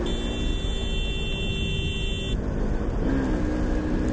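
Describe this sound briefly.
Motorcycle engine running at road speed, its note rising slowly and dropping back a couple of times as the rider changes gear, under a heavy rumble of wind on the microphone.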